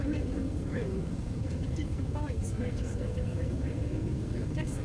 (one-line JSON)
{"title": "Jacksons Ln, Scarborough, UK - Gold Cup 2020 ...", "date": "2020-09-11 15:07:00", "description": "Gold Cup 2020 ... 600 odd and 600 evens qualifying ... Memorial Out ... dpa 4060 to Zoom H5 ...", "latitude": "54.27", "longitude": "-0.41", "altitude": "144", "timezone": "Europe/London"}